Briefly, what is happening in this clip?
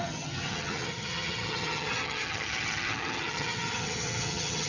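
Walkera V450 D03 electric flybarless RC helicopter flying: a steady whine of its brushless motor and rotors, sweeping as it passes to and fro.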